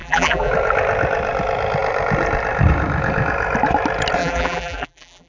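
A largemouth bass splashing as it is released into the water, followed by steady gurgling and lapping of water close to the microphone, which cuts off suddenly near the end.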